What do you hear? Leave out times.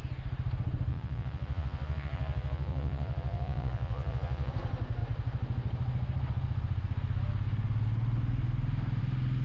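Royal Enfield Meteor 350's single-cylinder engine running steadily while riding.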